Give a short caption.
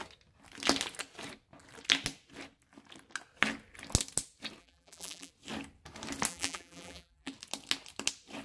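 Hands squeezing and kneading a fluffy slime packed with plastic letter beads.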